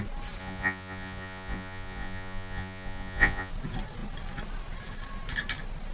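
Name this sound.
box spanner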